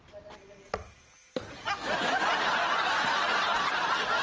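A single sharp knock, then, about one and a half seconds in, laughter breaks out suddenly and carries on.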